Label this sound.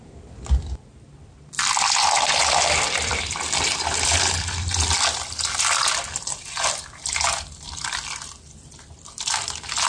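washing apples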